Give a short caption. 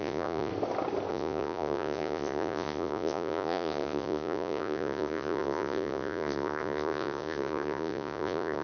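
Water boiling hard in a large aluminium steamer pot with its lid off, a steady bubbling with many small pops, as chicken finishes steaming over it.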